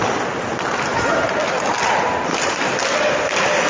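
Ice hockey arena crowd noise during live play, with skates scraping the ice and a few sharp clacks of sticks and puck.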